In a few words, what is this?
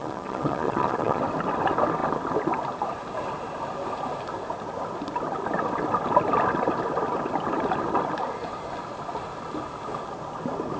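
scuba bubbles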